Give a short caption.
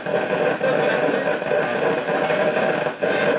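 Spirit box (ghost box radio) sweeping through stations: a continuous jumble of radio static and garbled broadcast fragments, broken by brief dropouts as it jumps from channel to channel.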